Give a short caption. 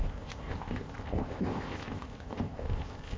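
Wind rumbling on the microphone, with water lapping and frequent small knocks and splashes against a kayak's hull.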